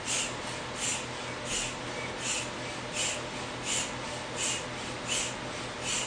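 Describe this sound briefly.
Small hand pump being squeezed over and over to inflate an exercise ball through a hose.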